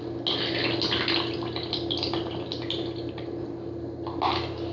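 A thin stream of liquid trickling and dripping from a carton into a bowl, faint and uneven, with one short knock about four and a half seconds in.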